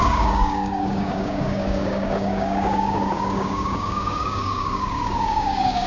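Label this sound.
siren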